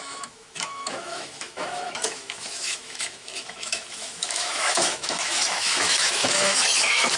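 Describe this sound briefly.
Irregular clicks and knocks, with crinkling, as a stopped embroidery machine's hoop and its paper-like tearaway stabilizer are handled.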